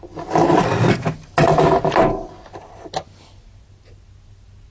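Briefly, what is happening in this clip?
Handling noise of a plug-in circuit card on an OSB board.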